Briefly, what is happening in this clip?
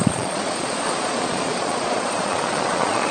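An insect in the meadow grass trilling.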